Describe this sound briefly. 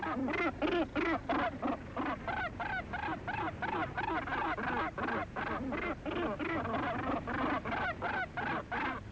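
A colony of northern gannets calling: many birds giving harsh, grating, rapidly pulsed calls over one another, the clamour that goes with pairs greeting and fencing bills.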